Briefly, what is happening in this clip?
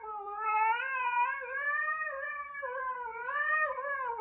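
Husky howling.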